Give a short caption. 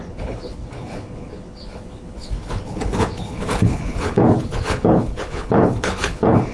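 Small steel parts and a cast-iron drill-press vise being handled on a wooden workbench: a run of separate knocks and clicks.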